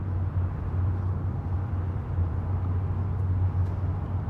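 Airbus A319 airliner taxiing with its jet engines at idle, heard from a distance as a steady low rumble.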